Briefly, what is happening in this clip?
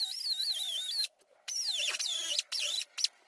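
Small high-speed power carving tool whining, its pitch wavering and dipping as it bites into the wood. Before it, scattered clicks and scrapes.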